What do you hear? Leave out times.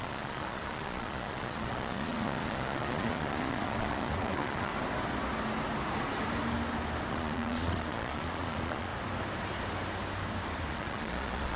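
Steady traffic noise on a wide city road.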